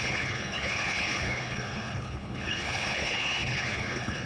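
Electric hand mixer running at low speed in whipped egg whites at the soft-peak stage: a steady motor hum with a higher whine that rises and falls about three times. The low-speed beating knocks the large air bubbles out of the meringue.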